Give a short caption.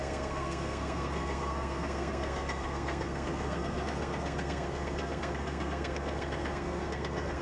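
Caterpillar D8K crawler dozer's six-cylinder diesel engine running steadily with a deep, even drone heard close to the machine.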